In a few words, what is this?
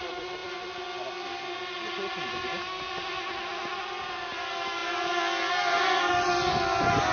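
drone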